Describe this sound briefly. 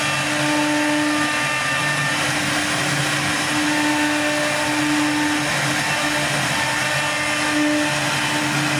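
STM1325-3T three-spindle CNC wood router running and cutting a wooden board: a loud, steady machine whine over a rush of noise.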